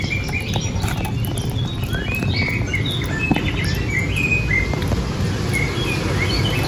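Small birds chirping in short, scattered calls over a steady low outdoor hum, with the soft smacking of kittens eating wet cat food.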